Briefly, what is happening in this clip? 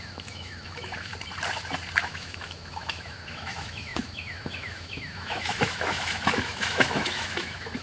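A dog splashing faintly as it wades through a shallow creek.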